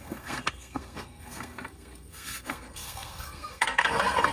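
A portable butane camp stove being handled on a folding table: a few light knocks and taps, then a short clatter near the end as a frying pan is set down on its metal burner grate.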